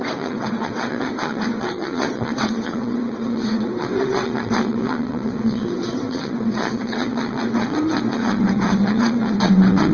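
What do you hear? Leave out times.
Miniature schnauzer digging at a fabric couch cushion, its claws scratching the upholstery in a rapid, uneven patter.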